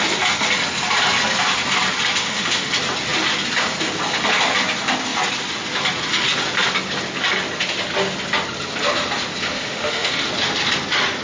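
Belt-driven crusher breaking gypsum rock: a steady, dense crunching and clattering of stone mixed with machine rattle.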